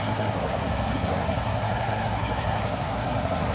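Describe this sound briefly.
EJ&E SD38-3 diesel road-switcher locomotive approaching slowly with a string of hopper cars, its diesel engine running with a steady low drone over rolling wheel and rail noise.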